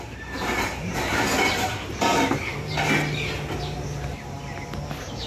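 Metal clinks and clanks of hand tools and steel parts knocking together during work on a power tiller's opened gearbox, a few sharp knocks among lighter scattered clatter.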